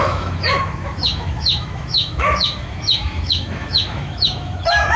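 Gamefowl chickens clucking, over a steady string of short, high, falling peeps about twice a second. A rooster starts crowing loudly near the end.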